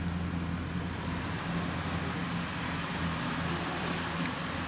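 Kubota DC-105X diesel combine harvesters running steadily while cutting and threshing rice: a constant engine drone under an even hiss.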